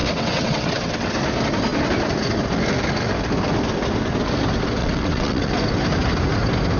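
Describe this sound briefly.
A 2 ft gauge steam locomotive running past with its train of carriages.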